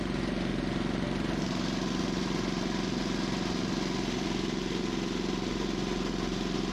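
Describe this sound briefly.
Mini tractor engine running steadily under way with a fast, rattling beat.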